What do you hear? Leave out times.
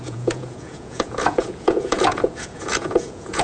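Hand tools and metal engine parts clicking, clinking and knocking under a car's hood, in irregular clusters with short pauses, as parts around the upper cam gear cover are worked on by hand.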